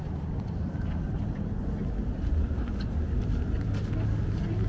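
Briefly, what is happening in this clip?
City-street ambience on a wet road: a steady low rumble of traffic, with passers-by talking faintly.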